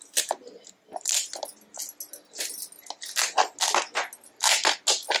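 Thin plastic pouches crinkling as hands handle and open them, in quick irregular crackles.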